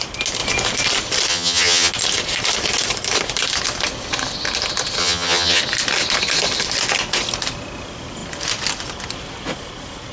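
Thin plastic parts bag crinkling as it is handled, in quick crackles that stop about seven seconds in.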